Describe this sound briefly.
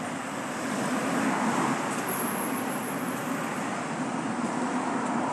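Steady road traffic and vehicle engine noise.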